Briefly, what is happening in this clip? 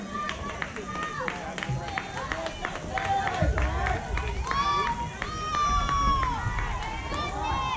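Several young players' voices shouting and calling out across the field, overlapping, with high-pitched drawn-out calls.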